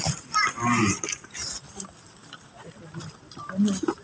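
Mostly quiet, with two short, faint, low muffled voice sounds like a hum or murmur, one about a second in and one near the end, and a few soft clicks.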